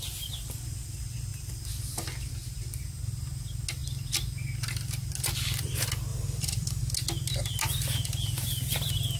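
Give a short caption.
Handling noise of string being tied around a wooden stake and a plastic soft-drink bottle.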